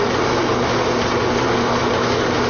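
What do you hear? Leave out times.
Steady hum of a running machine, with a low drone that does not change.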